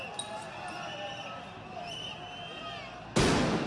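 Voices in a street, then about three seconds in a sudden loud bang that dies away over about half a second: a tear gas canister going off close by.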